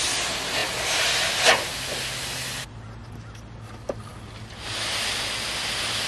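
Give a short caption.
Stack of corrugated tin roofing sheets dragged over dry leaf litter, a steady scraping, rustling hiss in three long pulls with short quieter pauses between them.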